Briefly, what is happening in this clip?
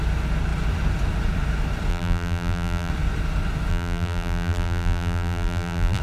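Parked vehicle's engine idling steadily, a constant low hum.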